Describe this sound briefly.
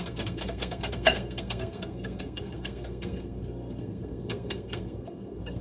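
Hand-operated metal flour sifter worked over a bowl of batter: runs of fast, light clicking from its mechanism, broken by short pauses, with a few sharper single clicks.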